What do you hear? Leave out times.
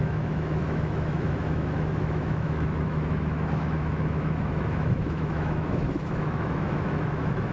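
Diesel van engine and road noise heard from inside the cab, a steady drone while cruising in fifth gear.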